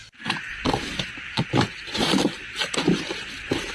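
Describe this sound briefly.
Utility knife slitting packing tape on a cardboard carton, with scraping and tearing of tape and cardboard as the flaps are opened.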